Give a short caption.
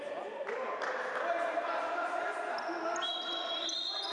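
Basketball being dribbled and bouncing on an indoor court during a game, with players' shouts and calls echoing around a large gymnasium.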